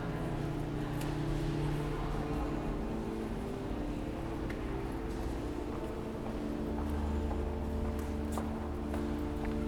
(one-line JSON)
{"title": "Bremen, St. Peters Cathedral, pipe organ practice", "date": "2010-07-22 14:33:00", "latitude": "53.08", "longitude": "8.81", "altitude": "20", "timezone": "Europe/Berlin"}